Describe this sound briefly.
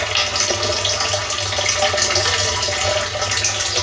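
A stream of water pouring from an inlet pipe into a partly filled tank, splashing steadily onto the water surface.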